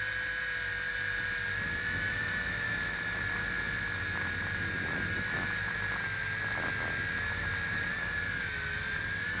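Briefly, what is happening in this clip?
WLtoys V262 quadcopter's motors and propellers whining steadily in flight, heard from on board.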